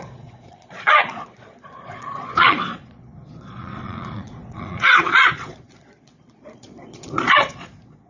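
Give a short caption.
Cane Corso puppy barking at its mother.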